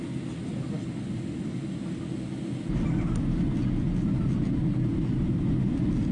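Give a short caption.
Airliner cabin noise from a window seat: a steady low rush of jet engines and airflow.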